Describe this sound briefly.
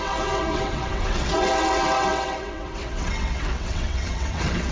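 Locomotive air horn sounding a long, steady chord.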